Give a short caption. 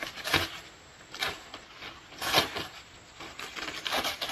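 Dry leaf thatch at a roof eave rustling and crackling as it is pulled and trimmed by hand.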